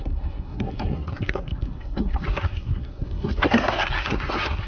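Water lapping and slapping against the hull of a fishing kayak, with wind rumbling on the microphone and many small ticks and splashes; a louder splash of water comes about three and a half seconds in.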